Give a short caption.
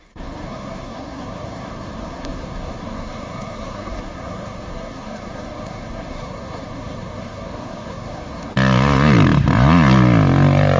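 A dirt bike engine idling steadily.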